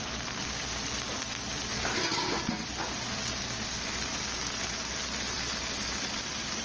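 Burger patties and bacon sizzling steadily on a flat-top griddle. About two seconds in there is a brief louder clatter ending in a sharp knock.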